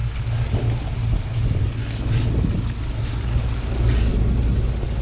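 Small passenger ferry's engine running, a steady low drone heard on board, with rushing wind and water noise and a couple of brief swishes about two and four seconds in.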